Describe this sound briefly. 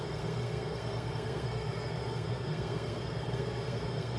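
Steady whir of a cooling fan with a constant low hum underneath, unchanging throughout.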